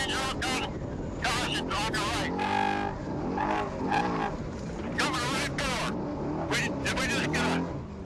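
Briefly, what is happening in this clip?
Trophy truck engine driven hard on a dirt desert course, its revs climbing and falling over and over, with a steady high whine running under it and frequent sharp clatters.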